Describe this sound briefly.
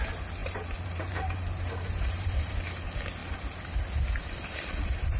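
Trout sizzling on the grate of a small charcoal grill, with a few faint clicks of metal tongs and a knife as the fish is lifted off. A low rumble runs underneath.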